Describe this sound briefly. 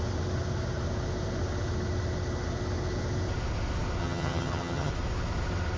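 Ka-52 attack helicopter in flight, its coaxial rotors and turbine engines heard as a steady loud rushing drone with a deep low rumble. The sound changes abruptly several times, as recordings from outside and on board are cut together.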